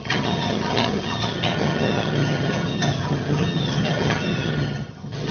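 Soundtrack of a projected two-screen video: a busy clicking, ratchet-like rattle with short high squeaks that fall in pitch, about two a second, and a brief drop-out about four and a half seconds in.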